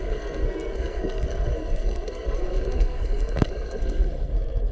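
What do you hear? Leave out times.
Underwater sound heard through a submerged camera: a steady low rumble and water noise with scattered clicks.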